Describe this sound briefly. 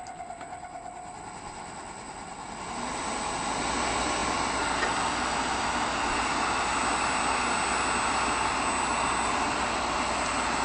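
Belt grinder's 2 hp three-phase AC motor running on a variable-frequency drive with no belt, its cooling fan rushing under a high steady whine.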